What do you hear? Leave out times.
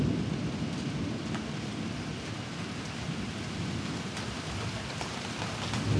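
Thunder rumbling over steady rain.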